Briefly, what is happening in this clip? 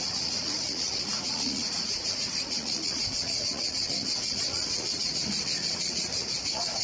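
Cicadas buzzing in a steady, high-pitched summer chorus with a fast, even pulse, over a faint murmur of people talking.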